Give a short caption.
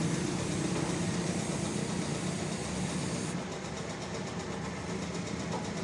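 Gravity-feed paint spray gun hissing with compressed air as it sprays paint onto a Honda 125 motorcycle fuel tank, over a steady low mechanical hum.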